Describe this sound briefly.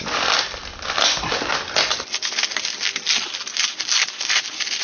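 Plastic bubble wrap crinkling and crackling as it is pulled apart and peeled off by hand: a dense, continuous run of small crackles and rustles.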